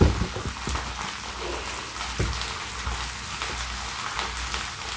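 Squid-and-scallion pancakes (pajeon) sizzling faintly on a hot griddle, a steady crackling hiss, with a few light clicks in the first few seconds.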